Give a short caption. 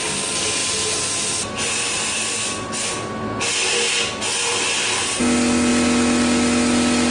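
Hand-held rotary tool whining as it grinds petrified crust out of a corroded metal powder box, its pitch rising and falling with the load, broken by several abrupt cuts.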